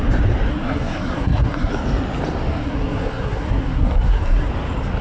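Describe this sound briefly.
Outdoor street ambience.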